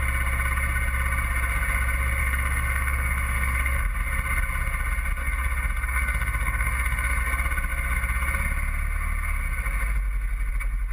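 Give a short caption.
A small vehicle's engine running steadily while it tows a sled over snow.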